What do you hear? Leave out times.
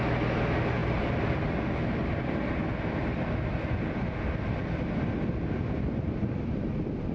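Steady engine noise on an airport apron, from running aircraft engines and ground equipment.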